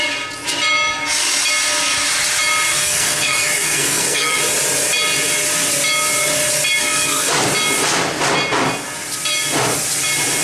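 Baldwin 2-8-2 steam locomotive with a loud, steady steam hiss carrying thin steady tones. About seven and a half seconds in, exhaust chuffs begin at roughly two a second as it starts to pull, with steam blowing from the open cylinder cocks.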